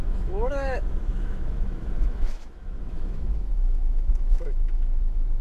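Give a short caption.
Steady low rumble of a camper van's engine and tyres on a wet road, heard from inside the cab while driving.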